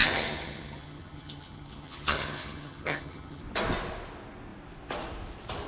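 A series of sharp slaps on a concrete floor, about six of them unevenly spaced, echoing in a concrete parking garage; the loudest comes just after the start and another about four seconds in.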